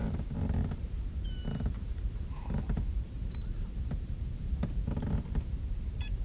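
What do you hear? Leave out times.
Small boat's motor running steadily at low trolling speed, with a few sharp clicks and short rustling bursts from handling the fishing rod and reel.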